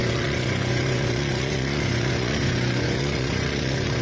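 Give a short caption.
Small racing boat's 15-horsepower gasoline engine running steadily at speed, with water rushing along the hull.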